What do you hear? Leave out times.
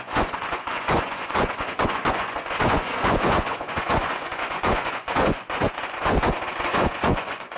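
Firecrackers going off in a loud, rapid, unbroken run of bangs.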